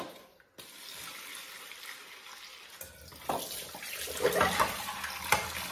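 Kitchen tap running into a stainless steel sink while dishes are rinsed under it, with several clinks and knocks of plates and a cup against each other and the sink in the second half.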